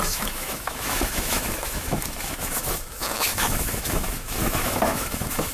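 Plastic wrapping bag rustling and crinkling as a new computer monitor is pulled out of its cardboard box and foam packing, with a sharp knock about four and a half seconds in.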